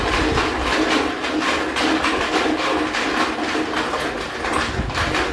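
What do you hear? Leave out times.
Small plastic balls rattling continuously inside plastic containers strapped at the waist, shaken by hip-wiggling in the Swinging Ball game.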